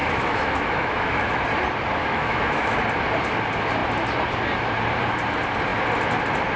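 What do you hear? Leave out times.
Yokohama Municipal Subway 3000S train heard from inside the car.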